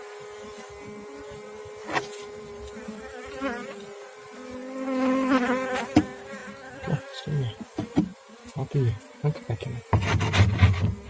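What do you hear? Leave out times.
Honeybees buzzing around a hive box as a swarm is moved in: a steady hum that carries through.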